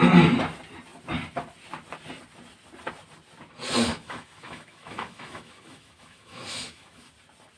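Teaching board being wiped clean by hand: irregular rubbing strokes, the loudest about half a second to half a second in, with further strokes around three and a half and six and a half seconds in.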